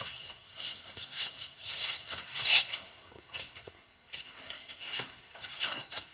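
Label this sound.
servo motor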